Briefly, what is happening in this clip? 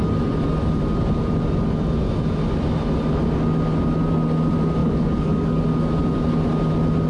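Kawasaki Ultra 310 LX jet ski's supercharged four-cylinder engine running steadily at cruising speed, about 48 km/h, with a steady high whine over the engine drone.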